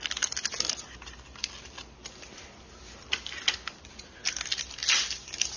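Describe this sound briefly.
Foil trading-card booster pack wrappers crinkling and tearing as they are handled and opened, in many short, irregular crackles.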